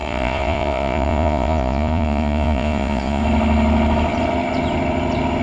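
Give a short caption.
Diesel engine of a container reach stacker running steadily under load with a droning pitched hum.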